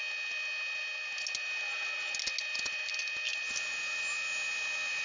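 A few sharp clicks and light knocks over about two seconds, from stain-coated wooden boards being handled and set down on a wooden workbench, over a steady faint hiss.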